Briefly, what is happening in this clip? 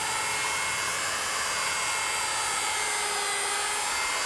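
Electric rotary polisher running at about 2,500 RPM with a twisted-wool mop, buffing compound into a hard gelcoat composite panel under light pressure.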